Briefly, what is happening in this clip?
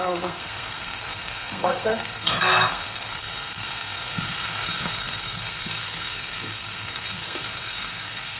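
Sliced mushrooms and onions sizzling in lard and butter in a frying pan, stirred with a wooden spatula that taps and scrapes against the pan.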